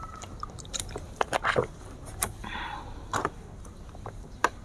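Close-miked mouth sounds after a drink of water: a scatter of sharp wet clicks and smacks, with a short breathy exhale about two and a half seconds in.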